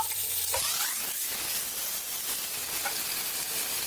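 Raw chicken pieces frying in hot oil: a steady, dense sizzle as more pieces are added to the pot.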